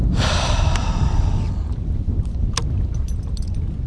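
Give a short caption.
Wind rumbling on an open boat's microphone with water against the hull.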